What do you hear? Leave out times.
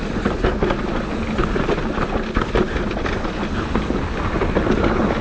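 Mountain bike rolling fast down a dirt trail: tyres rumbling over rough ground, with a constant rattle and many sharp clatters from the bike over bumps.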